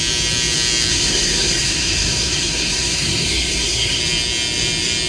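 Cordless T-blade hair trimmer running steadily against the hair, a continuous even hum. It is cutting close to the skin to blend away the line at the edge of a skin fade.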